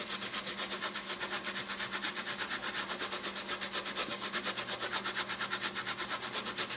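Onion being grated on a metal box grater: a quick, even run of scraping strokes, several a second.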